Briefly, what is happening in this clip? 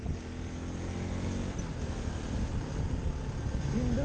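Motorcycle engine running steadily under a riding speed, with wind rushing over the microphone.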